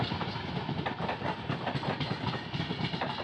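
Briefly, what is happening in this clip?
Coaches of a Duranto express train passing close by at speed: a dense, rapid clickety-clack of wheels over rail joints over a steady rushing rumble.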